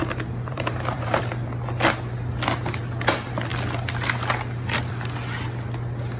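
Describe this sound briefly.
Thick plastic vacuum-pack bag crinkling and rustling as it is cut open and peeled off a large raw beef rib section.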